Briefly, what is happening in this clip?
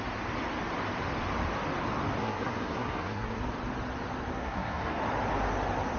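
Road traffic noise.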